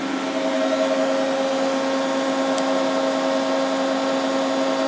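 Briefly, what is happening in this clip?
Hyundai SKT-V5R CNC vertical turret lathe running powered up: a steady mechanical hum from its motors and pumps.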